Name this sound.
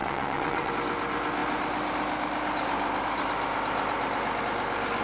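tractor engine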